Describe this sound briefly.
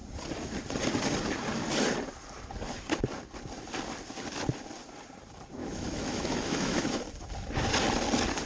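Snowboard sliding and carving down packed snow.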